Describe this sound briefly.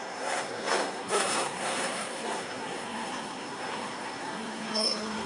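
A string of short, abruptly cut workshop sounds from car detailing: power tools running and scrubbing noise.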